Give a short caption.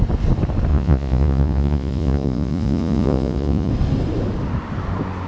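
Heavy wind noise buffeting the microphone of a riding motorcycle at highway speed, over the Ducati Scrambler's engine running.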